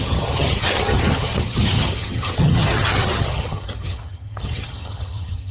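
Rustling and scraping of handling or movement close to the microphone, with one dull thump a little under three seconds in, then quieter.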